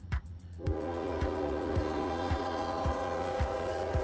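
Norfolk Southern freight locomotive's multi-chime air horn sounding one long, loud blast from about a second in, as the train passes through a grade crossing. Under it a crossing bell dings steadily, nearly two strikes a second.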